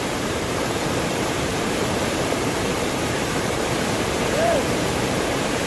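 Fast river current rushing over shallow rapids: a steady, loud rush of water.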